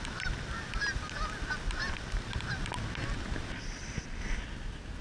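Geese honking, a string of short faint calls, with a few sharp clicks in between.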